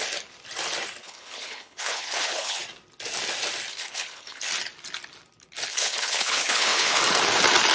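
Plastic wrapping and bubble wrap crinkling in short bursts as a small table lamp is pulled out of it, turning into a loud, continuous crinkle for the last two or three seconds.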